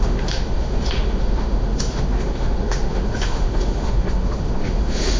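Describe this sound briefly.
A person biting into a flour-tortilla burrito and chewing it, with irregular small mouth clicks throughout. A steady low hum runs underneath.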